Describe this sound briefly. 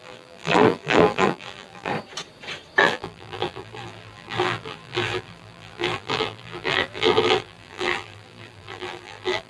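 Hands kneading and squeezing grated coconut in a metal pot with water to press out coconut milk: irregular rubbing, squishing and scraping sounds.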